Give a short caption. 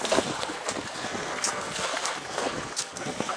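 Lake water lapping and splashing against the side of an inflatable packraft, with wind buffeting the microphone and many small scattered taps and clicks.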